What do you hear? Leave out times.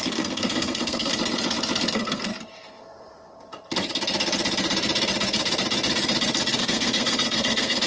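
Turning tool cutting into a fruitwood bowl blank spinning on a wood lathe, a fast, even rattling cut.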